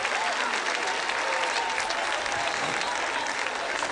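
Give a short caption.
Large audience applauding steadily, a dense patter of many hands clapping.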